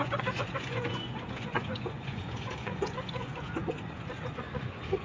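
Chickens clucking: short, scattered clucks, with a few light knocks among them.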